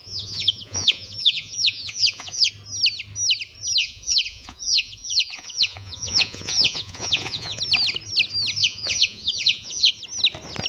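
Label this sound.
chick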